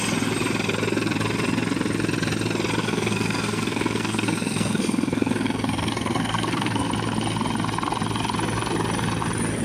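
Helicopter rotor and turbine engine running steadily as it lifts off, with a thin high whine that rises slightly in pitch about halfway through.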